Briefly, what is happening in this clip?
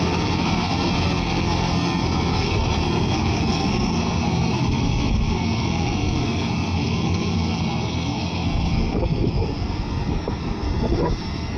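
John Deere tractor's diesel engine running steadily as it churns a rotary puddler through flooded ground, with water splashing.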